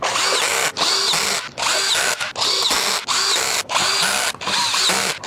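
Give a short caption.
Cordless drill/driver running engine bolts in a string of about seven short trigger bursts, its clutch set to 7 so it stops short of final torque. Before the bursts come scattered clicks and knocks of parts and bolts being handled.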